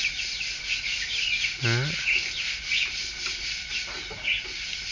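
Birds chirping faintly and often over a steady high hiss.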